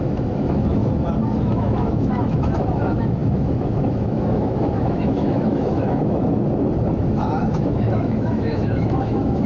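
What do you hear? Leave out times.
Steady running noise of a CP 9500-series metre-gauge diesel railcar heard from its front cab: engine drone and wheels on the rails, continuous and even.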